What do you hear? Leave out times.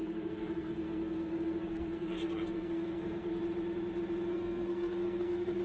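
Car engine droning steadily, heard from inside the cabin while driving.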